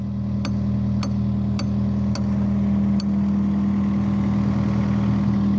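Engine idling steadily, its exhaust piped through a flexible aluminium duct onto a frozen track to thaw it. A series of sharp ticks sounds at a steady pace through the first half.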